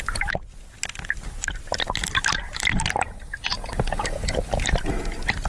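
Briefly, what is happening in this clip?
Water gurgling and sloshing around an underwater camera while a diver swims.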